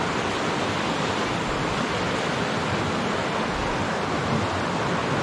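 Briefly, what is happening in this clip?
Rushing stream running fast over rocks: a steady, even rush of water.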